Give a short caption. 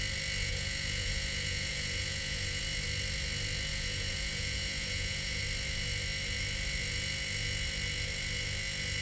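Old refrigerator running, its compressor giving a steady hum with a high whine over it.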